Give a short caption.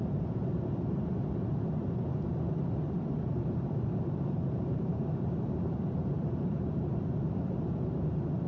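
Steady roar of a Boeing 787-9 in flight, its GEnx-1B engine and airflow noise heard inside the economy cabin from a window seat behind the wing. The noise is deep and even, with no change in level.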